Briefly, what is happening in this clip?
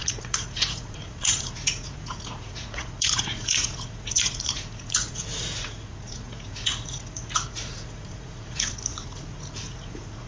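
Close-up eating sounds of rice and chicken curry eaten by hand: irregular chewing and mouth clicks, with fingers working the rice on a steel plate.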